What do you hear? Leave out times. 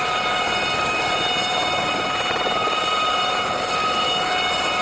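Aérospatiale Gazelle helicopter hovering: the steady high whine of its Turbomeca Astazou turbine and Fenestron shrouded tail rotor over the rush of the main rotor, with several steady high tones.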